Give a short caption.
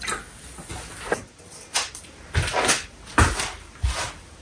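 Water splashing, with irregular knocks and clatter of things being handled in it, as when washing something in a sink.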